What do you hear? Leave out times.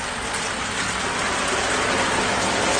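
Steady rain falling on a road, an even hiss with scattered drop ticks.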